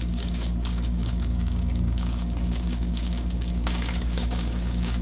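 Small plastic baggies of diamond-painting drills crinkling now and then as they are handled and sorted, over a steady low electrical hum.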